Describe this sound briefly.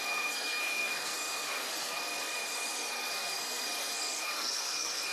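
Handheld electric leaf blower running steadily, a rush of air with a high whine over it, blasting water off a wet cast-iron LS 5.3 engine block.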